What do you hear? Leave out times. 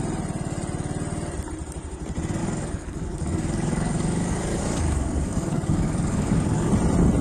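Motorcycle engine running as the bike is ridden, with wind on the microphone.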